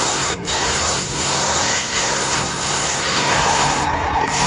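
Airbrush spraying iridescent paint in a steady hiss, with a brief break just after the start. A faint steady whine joins about three and a half seconds in.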